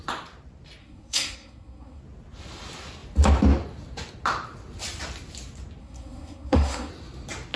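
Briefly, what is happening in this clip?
Scattered sharp clicks, scrapes and knocks of a steel striker and a small flake of chert being handled and struck to throw sparks onto denim char cloth.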